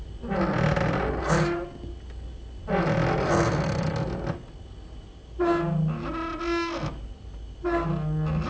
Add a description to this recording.
no cricket ... just fridge inside and distant human voices outside ... exercising creaking with already tired wooden doors inside